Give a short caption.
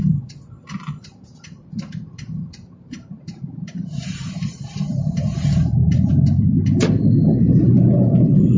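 Car engine and road noise heard from inside the cabin.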